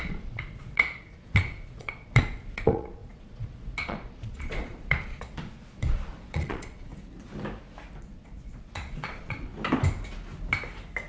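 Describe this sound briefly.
Wooden rolling pin rolling out pie dough on a marble slab.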